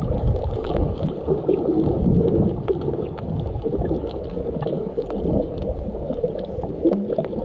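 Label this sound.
underwater water noise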